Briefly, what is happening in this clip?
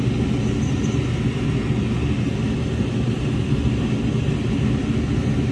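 A steady low rumble of background noise that holds at one even level throughout, with no distinct pouring or clinking sounds standing out above it.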